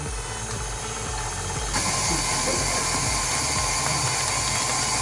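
KitchenAid Artisan stand mixer running steadily with its flat beater, mixing creamed butter and icing sugar as eggs go in. About two seconds in, a higher hiss joins and the sound gets a little louder.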